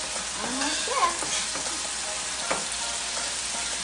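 Lo mein noodles frying in oil and teriyaki on an electric griddle: a steady sizzle, with spatulas scraping and tapping against the griddle a few times.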